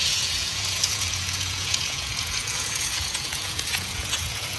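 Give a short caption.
HO scale model train running along Bachmann E-Z Track.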